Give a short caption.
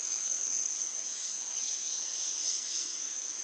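Steady high-pitched insect trilling.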